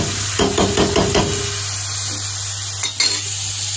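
A metal spoon knocking against a frying pan, six quick knocks with a short metallic ring, then two more about three seconds in, while olives and vegetables sizzle steadily in the pan.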